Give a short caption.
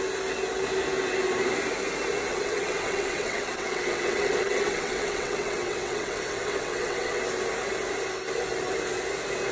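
A motor-driven detailing machine running steadily.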